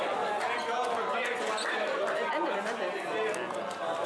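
Many people talking at once: a crowd's overlapping chatter, with no single voice standing out.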